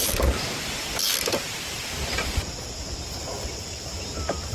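Ratchet wrench clicking in two short strokes about a second apart, tightening the bolt that holds a new lawn mower blade.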